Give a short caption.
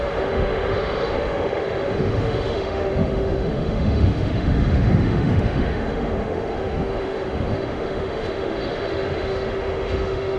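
Twin jet engines of a UPS Boeing 767 freighter running at taxi power.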